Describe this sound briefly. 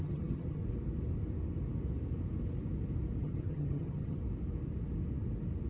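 Steady low rumble of an Airbus A320's cabin noise in flight: engine and airflow noise heard from inside the passenger cabin on approach, with a faint steady hum above it.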